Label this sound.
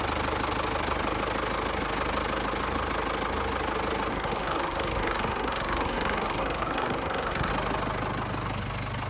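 tractor engine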